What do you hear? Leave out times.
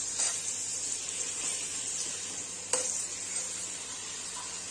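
Onions frying in oil in a stainless-steel pot, a steady sizzle.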